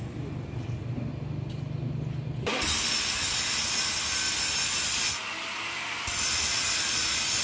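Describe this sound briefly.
Electric arc (stick) welding on a steel truck leaf spring.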